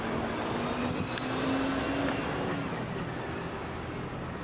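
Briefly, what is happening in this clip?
A car passes close by on a snowy road.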